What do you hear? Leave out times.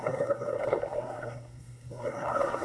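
Electric drivetrain of a 1/10-scale Axial SCX10 RC rock crawler whining with gear noise as it crawls over creek rocks, tyres scraping on stone. It stops and starts several times, with short pauses between throttle bursts.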